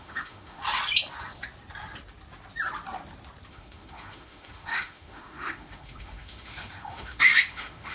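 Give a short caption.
A flock of African grey parrots calling: scattered short whistles and squawks, some gliding up or down in pitch, with a few louder squawks standing out.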